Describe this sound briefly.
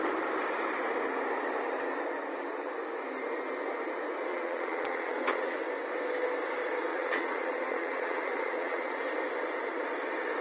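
Volvo crawler excavator's diesel engine running steadily as it dumps a bucket of earth into a tipper truck and swings back to dig.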